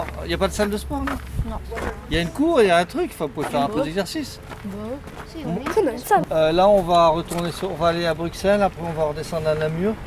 Quai de Rouen, Roubaix, France - Un couple de cyclistes
Interview d'un couple de cyclistes